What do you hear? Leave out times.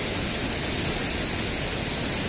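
Steady rushing noise of river water pouring through a weir.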